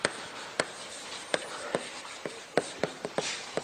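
Chalk tapping and scratching on a blackboard as words are written: a quick, irregular run of faint taps.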